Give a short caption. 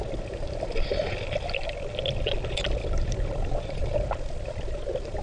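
Flowing river water heard with the camera under the surface: a muffled, churning gurgle.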